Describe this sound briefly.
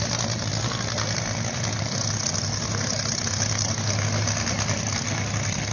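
Top Fuel dragster's supercharged nitromethane-burning Hemi V8 idling, loud and steady, with no revving.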